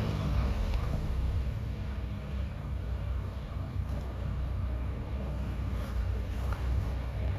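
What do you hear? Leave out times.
Tata Nexon's engine running with a steady low hum.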